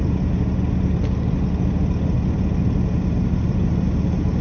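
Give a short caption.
Heavy diesel engine of a wrecker truck running steadily, an even low drone with no revving.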